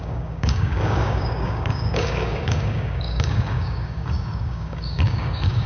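Basketball bouncing on a gym floor in a large, echoing hall, irregular thuds with the loudest about half a second in, mixed with short high squeaks of sneakers on the floor.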